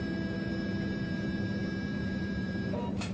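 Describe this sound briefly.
Hyrel 3D printer running a print move: a steady hum from its motors and fan.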